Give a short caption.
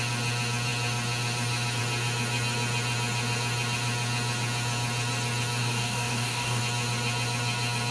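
Steady low electrical hum with faint steady higher tones, unchanging throughout.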